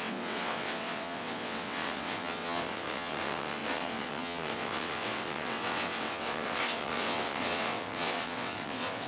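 Inside a moving bus: the engine running with road noise, and frequent small rattles and knocks from the cabin.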